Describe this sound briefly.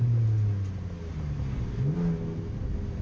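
Racing car engines revving hard, the pitch climbing and dropping again and again through gear changes and lifts off the throttle.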